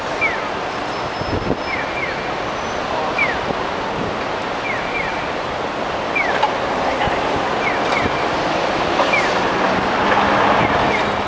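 Pedestrian crossing signal sounding its bird-like walk cue: a short falling chirp every second and a half, alternating one chirp and a quick pair, the 'piyo' / 'piyo-piyo' call-and-answer of a Japanese accessible crossing. Beneath it, the steady hum of city traffic.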